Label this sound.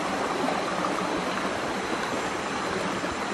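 stream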